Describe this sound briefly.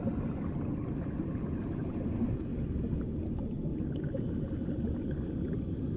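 Muffled underwater ambience heard by a submerged microphone: a steady low rumble, with faint higher tones drifting in and out.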